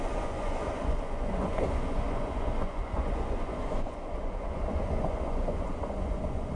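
1986 Mercedes-Benz 560 SL on the move: steady road and wind noise with a heavy low rumble.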